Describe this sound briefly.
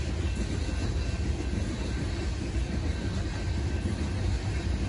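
Coal hopper cars of a long freight train rolling past: a steady low rumble of steel wheels on rail.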